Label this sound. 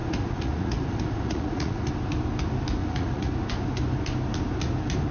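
clicking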